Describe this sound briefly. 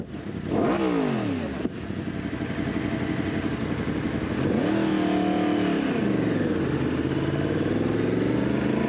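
Yamaha MT-10 crossplane inline-four engine and exhaust under way, with wind noise.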